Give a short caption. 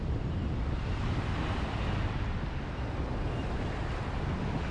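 Wind rushing over the microphone with the steady wash of small breaking surf on a sandy beach.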